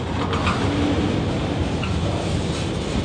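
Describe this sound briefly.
A train rolling past: a steady rumble of wheels on rail.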